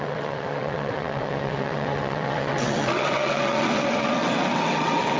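GFR electric locomotive 43-0146-1 hauling a freight train passes close, its steady hum growing louder. About two and a half seconds in, as the locomotive body goes by, the sound turns brighter, with several steady whining tones over a hiss.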